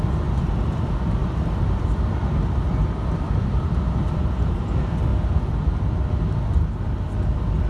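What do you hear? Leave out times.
Cabin noise of an Airbus A220 taxiing: a steady low rumble from the Pratt & Whitney geared turbofan engines at low taxi power and the rolling airframe, with a faint engine whine over it.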